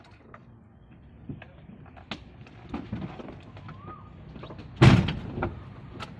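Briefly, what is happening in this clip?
Light clicks and handling knocks in a truck cab.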